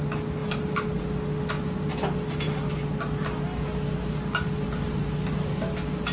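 Metal spatulas clinking and tapping irregularly on an oyster-omelette griddle, about one or two sharp clicks a second, over a steady low hum.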